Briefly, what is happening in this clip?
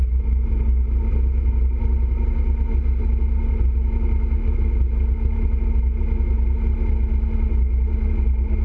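Motorcycle cruising at steady highway speed: a steady engine drone under a heavy, constant low rumble of wind on the bike-mounted microphone.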